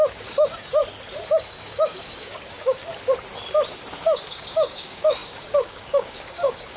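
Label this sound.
bird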